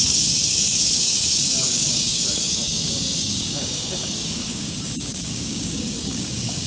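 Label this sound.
ambience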